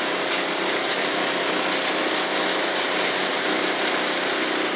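Steady engine noise of a diesel Kawasaki Mule UTV driving along, together with the small gasoline engine that runs the pump on its sprayer.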